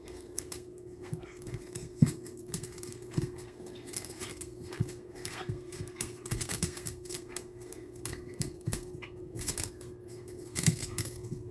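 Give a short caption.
Two small dogs play-fighting on a hard plank floor: rapid, irregular clicking and scrabbling of claws, with panting.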